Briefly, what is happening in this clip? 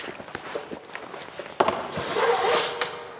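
Rope and cloth rustling as wrapped legs are bound with rope.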